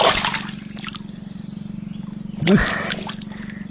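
Splashing of a hooked wild Nile tilapia thrashing at the water's surface as it is drawn to hand, with one splash right at the start and another about two and a half seconds later.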